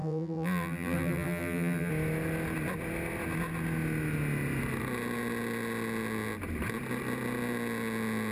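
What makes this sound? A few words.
race car engine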